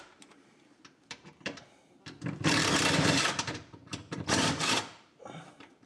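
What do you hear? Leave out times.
Cordless drill backing screws out of the lift-mechanism brackets under a pop-up camper, run in five separate bursts with short pauses between.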